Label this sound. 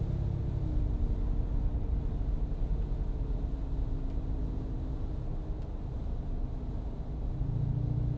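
car engine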